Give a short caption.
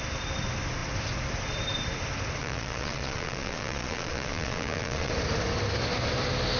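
City street traffic: a steady hum of cars and engines.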